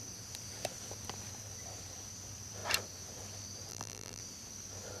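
Insects trilling in a steady, high, unbroken chorus, with a few faint ticks and one short rustle about three seconds in.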